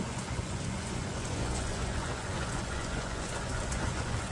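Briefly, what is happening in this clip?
Steady rain-like hiss with faint scattered ticks.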